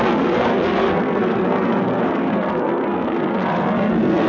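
Fighter jet flying overhead: a loud, steady rush of jet engine noise that swells a little near the end.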